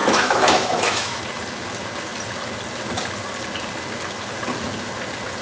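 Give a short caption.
Thick pork chops shallow-frying in a skillet of oil, a steady crackling sizzle.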